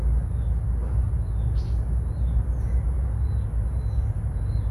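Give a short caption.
Water splashing in a metal basin as a baby monkey is bathed.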